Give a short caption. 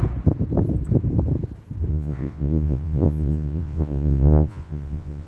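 Wind buffeting the camera's microphone.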